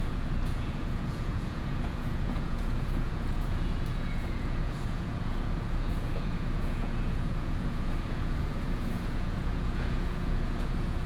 Tamsui Station, New Taipei City - In MRT station platform
In MRT station platform, In MRT compartment